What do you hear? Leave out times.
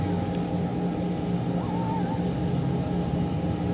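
Electric blower fan of an inflatable arch running steadily, a constant motor hum at one fixed pitch.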